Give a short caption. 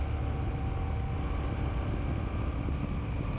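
Steady wind rush and road noise from a motorcycle at cruising speed, with the Suzuki Boulevard M50's V-twin engine droning underneath.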